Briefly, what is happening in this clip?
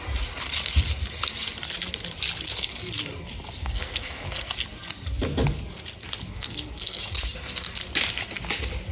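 Dry leaf litter rustling and crinkling, with scattered small clicks, as a long-tailed macaque and her infant pick and shuffle through the leaves on the ground.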